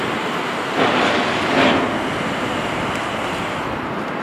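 Jet engine noise from a departing Airbus A319, a steady rushing noise mixed with wind on the microphone, swelling twice, about one and two seconds in.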